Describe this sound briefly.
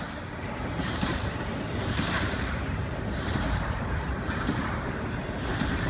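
Horn of a CSX GE diesel locomotive sounding a series of long and short blasts for a grade crossing, over the low rumble of the approaching locomotives.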